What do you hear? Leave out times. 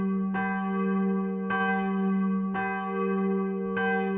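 Swinging church bell, cast by Van Midwolda in 1949, about 580 kg and tuned to G′, rung by a crankshaft drive.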